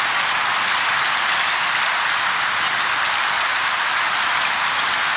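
Soft, steady hiss of small waves rippling across open water.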